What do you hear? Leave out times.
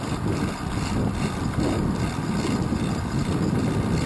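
Low, steady rumble of wind buffeting and road vibration picked up by a handlebar-mounted GoPro Hero 2 on a moving bicycle.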